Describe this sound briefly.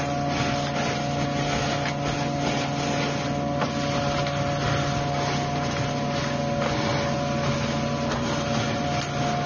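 Engine-driven water jetter running steadily, a constant hum under a dense hiss, as its high-pressure water sprays and splashes down into a catch basin.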